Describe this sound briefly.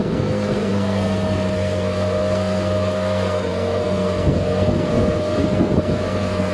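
A boat's motor running steadily under way.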